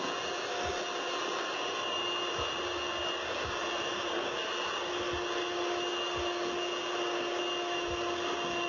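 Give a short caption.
Electric hand mixer running steadily, its beaters whisking cake batter in a bowl.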